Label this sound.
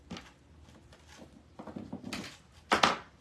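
deco mesh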